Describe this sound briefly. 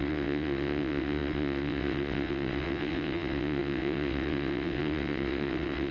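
Cessna 152's four-cylinder Lycoming O-235 engine and propeller running steadily at takeoff power as the plane lifts off and climbs, with air rushing past the wing-mounted microphone.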